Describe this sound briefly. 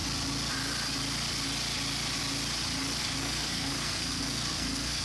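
Coleman 5000 portable generator's engine running steadily under the load of a corded circular saw, with the saw motor's whine on top.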